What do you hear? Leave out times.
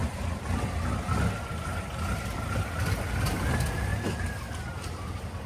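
Boat engine running with a heavy low rumble.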